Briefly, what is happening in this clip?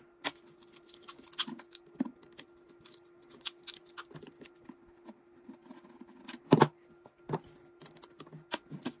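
Small machine screws being backed out of a plastic casing with a hex driver and set down: scattered light clicks and ticks.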